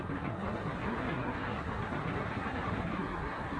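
Motorcycle riding at speed: a steady rush of wind over the action camera's microphone mixed with the bike's engine and tyre noise.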